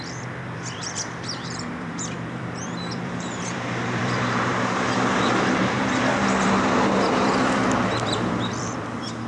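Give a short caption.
Bull-headed shrike calling: quick runs of short, high notes, coming in bursts through most of the stretch.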